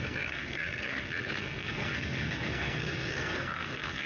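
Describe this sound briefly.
Several ATV engines running at once nearby, a steady mixed mechanical drone.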